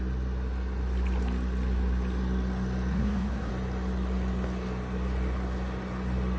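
DIY brushless electric outboard (Flipsky 65161 100kv motor) running steadily under load during a static thrust test, its propeller churning the water, with a constant low hum.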